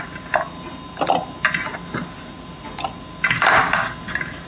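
Peeled shallots being dropped by hand into a plastic blender jar: a scatter of light clicks and taps, with a louder clatter a little under three and a half seconds in.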